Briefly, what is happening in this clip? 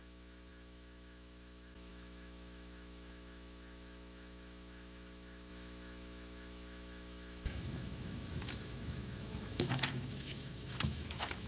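Steady electrical mains hum, a stack of even, unchanging tones.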